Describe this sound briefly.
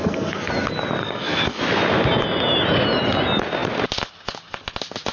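New Year's Eve fireworks at close range: dense bangs and whistles from a firing battery.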